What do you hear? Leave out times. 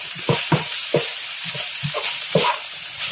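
Mixed vegetables sizzling in a non-stick frying pan while a wooden spatula stirs them.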